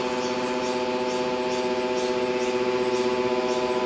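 Stepper motors of a small desktop CNC router driving the head up toward its home switch during the homing cycle: a steady, even whine of several pitches.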